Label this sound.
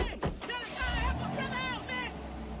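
car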